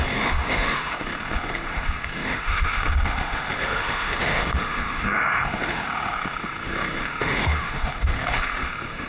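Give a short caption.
Trials motorcycle engine picking its way over a rocky section, revved up and dropped back again and again as the rider works the throttle, with knocks from the bike over the rocks and low wind rumble on the helmet-mounted microphone.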